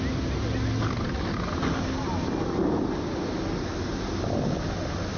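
Bellagio fountain water jets rushing and spraying down onto the lake in a steady loud wash, with voices of onlookers mixed in.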